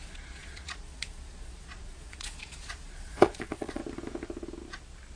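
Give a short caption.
Small clicks and taps of metal tweezers and paper pieces being handled on a cutting mat.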